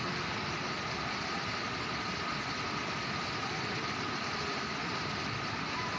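Fast-flowing floodwater of a swollen river rushing past, a steady, unbroken noise of turbulent water.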